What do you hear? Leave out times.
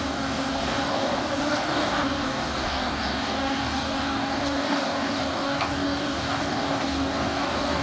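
JCB tracked excavator's diesel engine running steadily under load as it digs and swings, with a few short sharp knocks.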